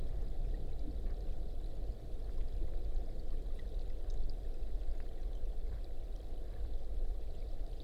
river underwater not so far from a dam